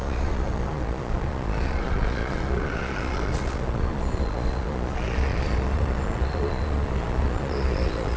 вулиця Петропавлівська, Київ, Украина - Morning in Kiev
Как просыпается спальный район столицы Украины